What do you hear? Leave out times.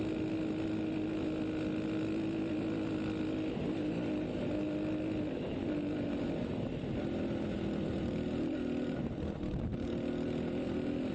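Dirt bike engine running steadily at speed, close to the mount, its pitch wavering slightly with the throttle.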